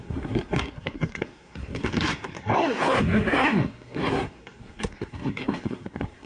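Zipper on a packed hard-shell suitcase being pulled shut in several short, jerky stretches. The rasps are mixed with sharp clicks and knocks of the pull and hands against the plastic shell, and the longest, loudest pull comes in the middle.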